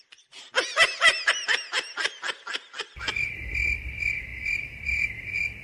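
High-pitched giggling laughter in a quick run of short rising-and-falling bursts. About three seconds in it cuts to cricket chirping, an even high chirp about two and a half times a second.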